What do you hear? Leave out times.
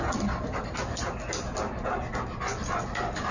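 Large black dog panting quickly and rhythmically while being handled.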